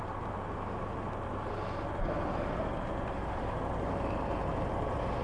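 Steady low hum of motor vehicles, with a single low thump about two seconds in.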